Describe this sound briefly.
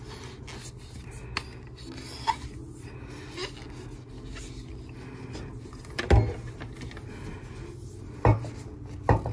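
A cotton pad rubbing softly over a brass-and-black telephone handset as it is wiped clean, with a few sharp taps and knocks as the handset is handled.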